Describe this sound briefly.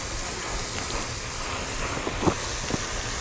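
Steady rushing noise of wind buffeting the microphone.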